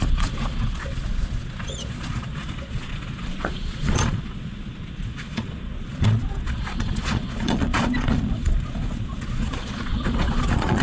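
Scattered light knocks and taps at irregular intervals, the sharpest about four, six and seven and a half seconds in, with a brief faint chirp about one and a half seconds in.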